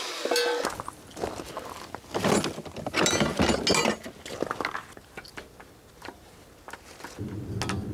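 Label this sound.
power tool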